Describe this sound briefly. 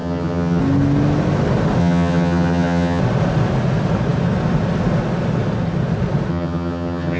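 Porsche Panamera S's 4.8-litre V8 heard from inside the cabin, cruising with a steady low drone and road noise.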